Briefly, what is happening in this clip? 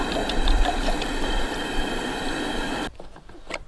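Coleman two-burner camp stove's burner hissing as it is lit and left running, with wind rumbling on the microphone.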